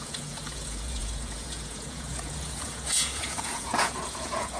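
German shepherd starting to dig in loose soil: about three seconds in, a sharp scrape of claws and spraying dirt, then another stroke about a second later.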